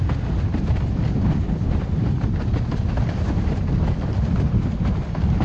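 Wind buffeting the microphone over rushing water, with frequent irregular sharp slaps as a 115-litre Fanatic Falcon slalom windsurf board planes across chop.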